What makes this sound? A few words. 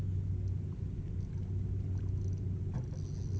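engine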